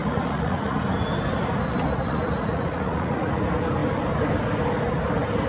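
Steady low outdoor rumble, like distant vehicle noise, with a faint humming tone that grows a little stronger near the end and a few faint high chirps about two seconds in.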